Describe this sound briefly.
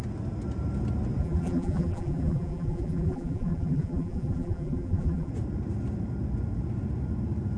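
Airbus A220-300's Pratt & Whitney PW1500G geared turbofans heard from inside the cabin, spooling up to takeoff thrust.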